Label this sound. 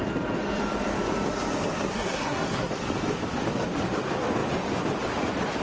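freight train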